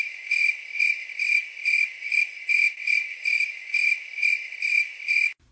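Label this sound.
insect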